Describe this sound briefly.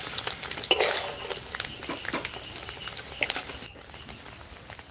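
Paneer cubes sizzling in hot oil in a metal kadai while a metal slotted spatula scrapes and clinks against the pan, scooping the fried pieces out.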